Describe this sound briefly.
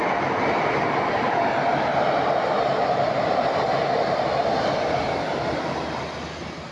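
Diesel locomotive hauling a container freight train, its engine running loud and steady under power.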